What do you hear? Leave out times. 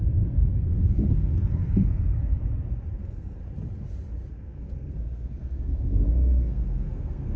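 Car engine and tyre rumble heard from inside the cabin while driving slowly in city traffic.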